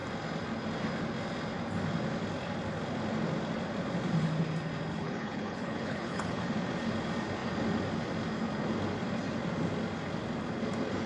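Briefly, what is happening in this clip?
Steady running noise of a moving tram heard from inside the passenger cabin: a continuous low rumble and hum, swelling slightly now and then.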